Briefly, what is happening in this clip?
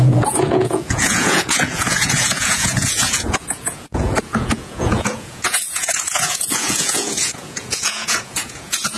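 Close-up handling sounds: a string of taps and clicks from bottles and containers, with stretches of crackly plastic wrap.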